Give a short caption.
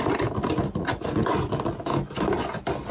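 Hands working a decorative false-book ornament, pushing its folded end into place: irregular scraping, rustling and small taps.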